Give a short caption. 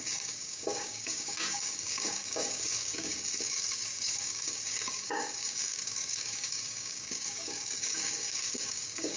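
Chopped onion and shallots sizzling in hot oil in a pan, with a spatula scraping and knocking against the pan many times as they are stirred.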